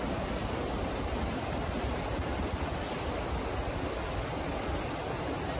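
Thin waterfalls falling down a rock cliff into a rocky pool: a steady, unbroken rush of water.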